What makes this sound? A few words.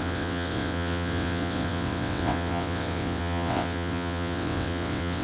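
hum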